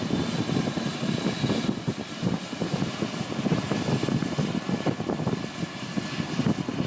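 Air ambulance helicopter running on the ground before take-off: a steady high turbine whine over a heavy, irregular low buffeting.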